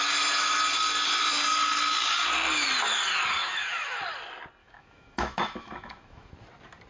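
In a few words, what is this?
circular saw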